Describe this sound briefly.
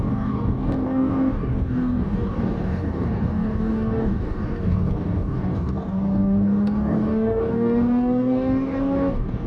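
Nissan GT-R SpecV's twin-turbo V6 heard from inside the cabin while accelerating hard, its pitch climbing through each gear and dropping sharply at gear changes several times, over steady tyre and road rumble.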